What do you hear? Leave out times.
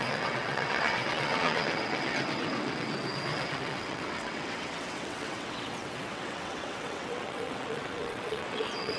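A train running past, with a steady rumble and clatter of wheels on the rails that slowly fades.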